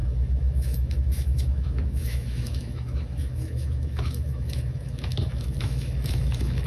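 Hands squeezing and crumbling clumps of green powder, which gives soft crunching and crackling as the clumps break and the powder sifts down, with one sharper click about three-quarters of the way through.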